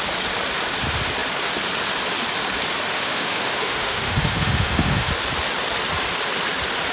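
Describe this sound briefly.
A small waterfall: water cascading steadily down over rocks, an even rushing splash.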